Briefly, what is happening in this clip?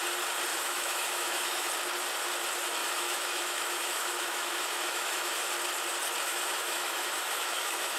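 Boice Crane 14-inch bandsaw, converted for metal cutting, sawing slowly through a thick block of hot-rolled mild steel: a steady, even chatter of the blade teeth in the cut over a constant hum from the drive.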